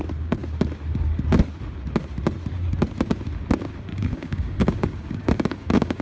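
Aerial fireworks display: shells and rising comets bursting in a rapid, irregular string of bangs and pops, several a second, over a steady low rumble.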